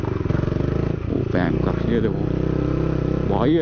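Yamaha MT-15's single-cylinder engine running steadily under load as the motorcycle climbs a steep, rough track.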